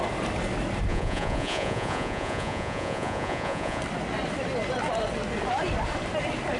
Kaohsiung Station, Kaohsiung - The channel to the station hall
高雄市 (Kaohsiung City), 中華民國, 1 February 2012, ~12:00